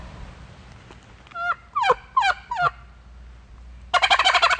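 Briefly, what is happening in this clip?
Wild turkey gobbling.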